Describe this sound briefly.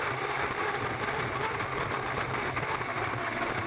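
Unlimited hydroplane's Lycoming T55 turbine engine running at racing speed, heard from an onboard camera together with the rush of wind and water. The drone is loud and steady, with whining tones that waver slightly in pitch.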